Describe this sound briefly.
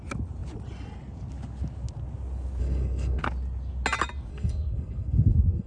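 Scattered sharp knocks and clicks of a donkey's hoof being worked with a large flat hoof knife.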